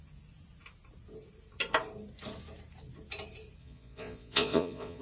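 Light clicks and taps as a gas-grill igniter electrode and its wire are handled and fed through a hole in the metal firebox. A few scattered clicks come about two seconds in, and a louder cluster of clicks near the end.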